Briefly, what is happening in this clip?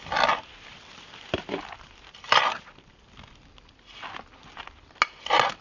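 Metal hand trowel scooping loose soil and tipping it into a plastic plant pot.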